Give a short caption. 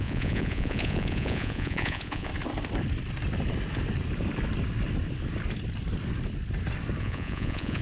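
Mountain bike riding down a rough enduro trail: steady wind buffeting on the camera microphone over a constant low rumble, with irregular clatter throughout.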